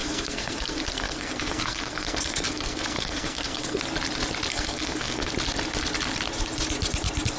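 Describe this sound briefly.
Fingers tapping and scratching on a plastic spray bottle held right at the microphone, in quick runs of close-up taps.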